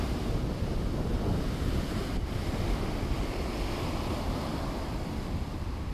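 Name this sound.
ocean waves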